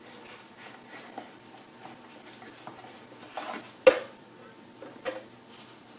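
Cardboard packaging and small plastic parts being handled, with faint rustling and light taps and one sharp knock about three and a half seconds in.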